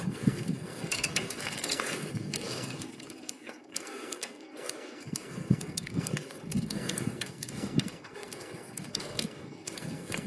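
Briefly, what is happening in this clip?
Bicycle ridden over a rough, potholed road: irregular rattling and knocking from the frame and parts over the bumps, with tyre noise on the broken surface.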